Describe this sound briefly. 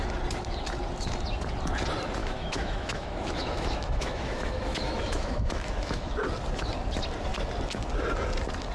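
A runner's footfalls on a paved sidewalk in a steady rhythm, over the low hum of street traffic, with a vehicle engine passing.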